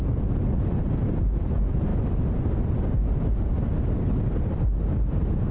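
Deep, bass-heavy white noise of a sleep track: a steady, loud rumble, dipping briefly every second and a half or so.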